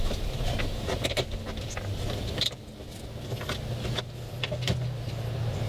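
Scattered clicks and light rattles of heavy battery cables and plastic wire guides being handled and fitted, over a steady low hum.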